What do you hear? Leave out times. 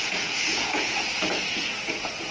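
Diced tomatoes sizzling in hot melted margarine in a pot.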